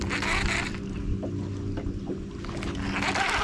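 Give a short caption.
Electric bow-mounted trolling motor humming steadily on a bass boat.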